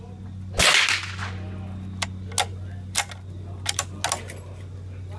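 A .22 Brno rifle fired once about half a second in, a sharp crack with a short echo. Several fainter sharp cracks and clicks follow over the next few seconds.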